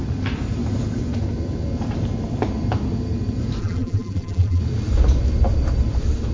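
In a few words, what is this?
footsteps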